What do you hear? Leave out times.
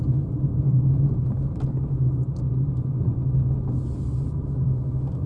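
Steady low rumble of road and tyre noise heard from inside a Renault Zoé electric car's cabin as it drives slowly.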